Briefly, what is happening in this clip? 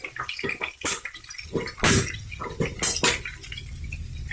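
Squid rendang sauce in a wok still bubbling after the flame is turned off, with irregular pops and spits.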